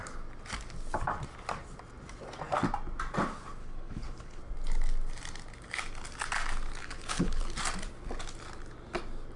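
Foil trading-card packs being torn open and crinkled, in short scattered rustles and rips. A dull low bump about four and a half seconds in is the loudest sound.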